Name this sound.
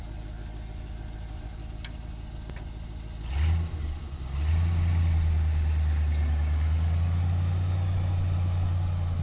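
truck engine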